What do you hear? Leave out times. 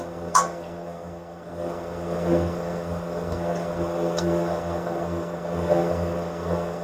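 A steady low machine hum, with scattered metallic clicks and clinks as parking-brake shoes and their springs are handled and fitted onto a car's rear brake backing plate around the hub.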